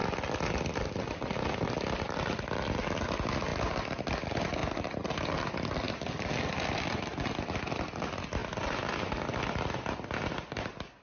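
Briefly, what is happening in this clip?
A crowd shouting slogans in unison.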